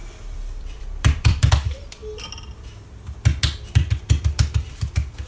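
Hand patting folded msemen dough flat on a countertop: a quick burst of soft pats about one and a half seconds in, then a longer, uneven run of pats from about three and a half seconds in until near the end.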